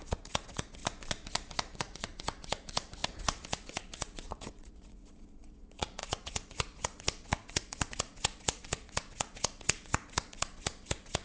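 Tarot cards being shuffled by hand: a quick, even run of card slaps, about six a second, that stops for a little over a second about halfway through and then resumes.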